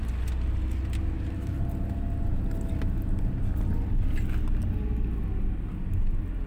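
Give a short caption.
Steady low rumble of a car driving slowly, engine and road noise heard from inside the cabin, with a few small clicks and rattles.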